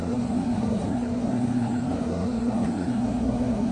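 A steady, even electrical hum holding one low pitch over a soft hiss, with no distinct tool clicks standing out.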